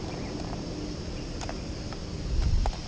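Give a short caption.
Steady high-pitched insect drone in outdoor ambience.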